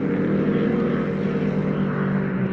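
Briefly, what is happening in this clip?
Off-road racing engines at high revs in a run of short clips. First a side-by-side buggy's engine runs loud and rough.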